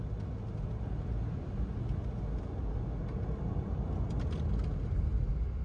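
Inside the cabin of a C8 Corvette driving slowly on a slushy, snow-covered road: a steady low rumble of the engine and tyres.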